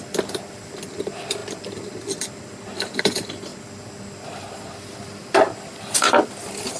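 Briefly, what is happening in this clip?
Small clicks and ticks of a screwdriver turning out the small screws on a plastic enclosure lid, with the screws and spacers being handled.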